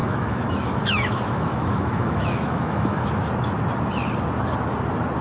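Birds calling: a handful of short, falling cries spaced a second or so apart, the first the loudest, over a steady low rumble.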